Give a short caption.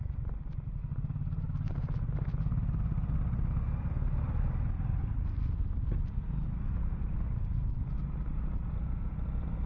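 Motorcycle running at road speed, with a steady low rumble of engine and wind noise on the bike-mounted microphone and a few light ticks.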